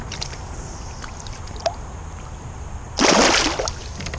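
A bass being released by hand over the side of a boat, with one short, loud splash about three seconds in as it kicks free at the surface. Before the splash there are a few small clicks and a light slosh of water.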